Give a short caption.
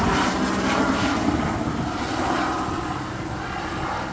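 Eurocopter AS350 B2 Astar helicopter flying overhead: main rotor beat and a high turbine whine.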